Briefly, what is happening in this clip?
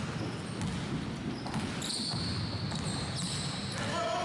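Basketball dribbled and bouncing on a hardwood gym floor during play, with players' voices in the background, echoing in a large hall.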